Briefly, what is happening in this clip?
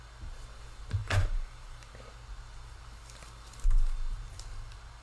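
Hands handling trading cards and packs on a tabletop.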